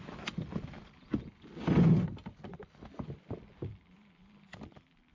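Scattered clicks and knocks of a baitcasting rod and reel being handled in a small boat, with a louder rushing noise about two seconds in.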